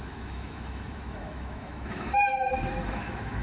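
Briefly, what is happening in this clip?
Small shunting locomotive in a freight yard.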